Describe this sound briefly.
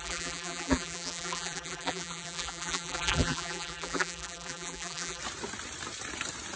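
Wet foliage rustling and small stems snapping as young climbing-fern shoots are picked by hand, over a steady hiss of trickling water.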